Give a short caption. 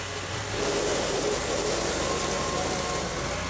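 Compact farm tractor's engine running at low speed as the tractor drives past at close range, with a steady hiss over it.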